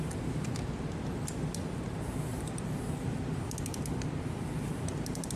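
A ratchet wrench on a long extension clicking in two short quick runs, about three and a half and five seconds in, as the injector hold-down bolts on a 6.7L Cummins head are tightened. A steady low hum sits underneath.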